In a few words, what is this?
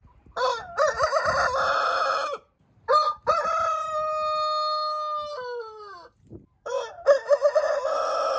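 rooster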